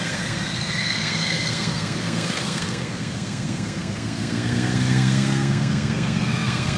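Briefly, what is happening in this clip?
A long column of motorcycles, cruisers and sport bikes, riding past one after another, their engines running steadily. The sound swells and fades as each bike or small group passes, with a few louder passes and engines rising in pitch as riders open the throttle.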